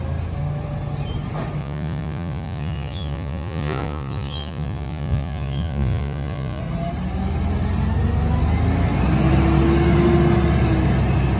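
Garbage truck engine running at idle, then revving up with a rising tone about seven seconds in as the truck pulls away, dropping back about a second before the end. A few light knocks around the middle.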